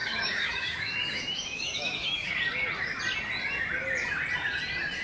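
White-rumped shamas singing at a contest: a continuous, dense mix of rapid whistles, chirps and sliding notes, with several birds' songs overlapping.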